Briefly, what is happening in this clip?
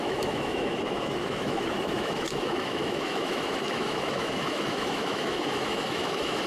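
A small mountain stream flows steadily over rocks and a low cascade.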